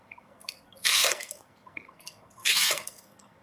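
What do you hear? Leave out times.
A raw potato drawn by hand across the julienne blade of a stainless-steel kitchen slicer.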